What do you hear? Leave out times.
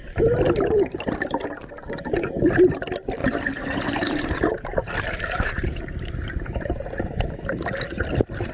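Air bubbles gurgling and churning underwater, heard through a submerged camera.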